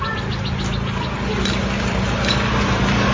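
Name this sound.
motorbike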